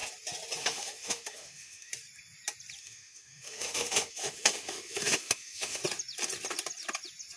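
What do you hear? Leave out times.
Corrugated zinc sheet being bent around an oil palm seedling, with irregular metallic clicks, taps and scraping as the thin metal flexes and is pressed into a tube.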